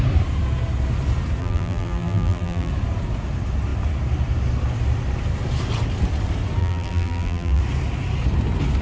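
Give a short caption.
Engine of a vehicle running steadily at low speed through town traffic, a continuous low rumble with road and traffic noise around it.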